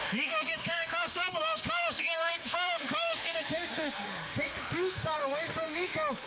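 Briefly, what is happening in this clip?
Mostly a man's voice talking quickly, though the recogniser caught no words.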